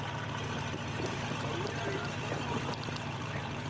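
A car engine idling steadily, with faint voices in the background.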